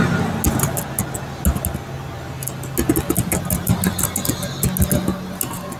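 Typing on a computer keyboard: light key clicks, a few scattered at first, then a quicker run from about two and a half seconds in.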